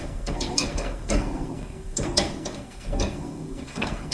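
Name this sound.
steering shaft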